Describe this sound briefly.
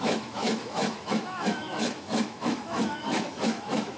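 LMS Stanier 8F steam locomotive 48151 pulling away with its train.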